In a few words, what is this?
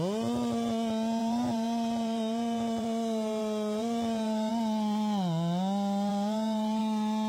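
chainsaw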